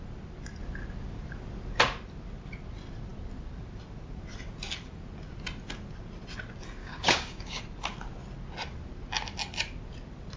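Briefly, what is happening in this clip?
Scattered sharp clicks, taps and short crinkles of a black plastic takeout food container and its lids being handled, with a raw egg being cracked open over a small plastic bowl.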